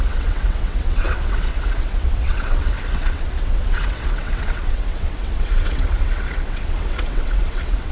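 Canoe paddle strokes through calm water, a short splash and swirl about every second or so, over a steady low rumble.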